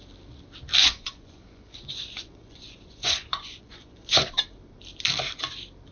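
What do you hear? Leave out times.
Chef's knife slicing onion and chili peppers on a wooden cutting board.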